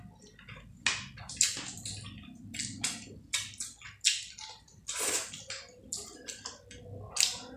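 Close wet chewing and mouth smacks of a person eating rice mixed with dal and fish curry by hand, with soft squishing as the fingers work the rice on the plate. The smacks come irregularly, about two a second.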